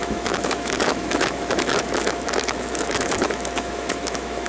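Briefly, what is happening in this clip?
Vacuum cleaner running with a steady whine while its floor nozzle sucks up paper confetti and clumps of dust and lint from a hard floor. Pieces of confetti rattle and click up through the nozzle and wand in frequent, irregular sharp crackles.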